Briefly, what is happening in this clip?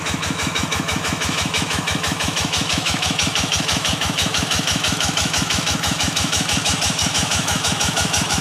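The single-cylinder diesel engine of a two-wheel walking tractor running steadily at a constant speed, with a rapid, even firing beat. It is under load, driving an irrigation water pump.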